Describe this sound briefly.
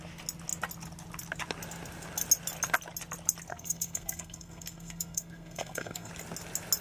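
Giant schnoodle eating rehydrated raw food from a glass bowl: irregular wet clicks and smacks of chewing and licking, over a steady low hum.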